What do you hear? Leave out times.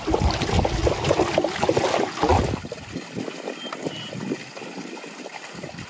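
Spring water gushing up from a metal pipe and splashing over into a stone basin.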